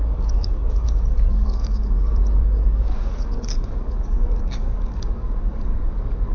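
A metal spoon scraping and clicking inside a cut beef marrow bone as the marrow is scooped out, in scattered short scrapes, over a steady low hum.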